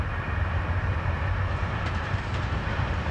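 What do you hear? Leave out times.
Norfolk Southern diesel locomotive approaching on the line.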